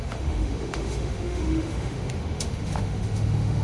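Street traffic: the low rumble of a car engine running close by, growing a little stronger near the end, with a few light clicks.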